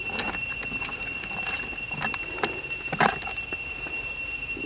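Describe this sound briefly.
Steady high-pitched insect drone throughout.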